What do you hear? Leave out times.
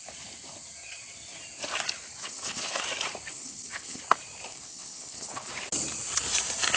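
Dry leaf litter rustling and crackling.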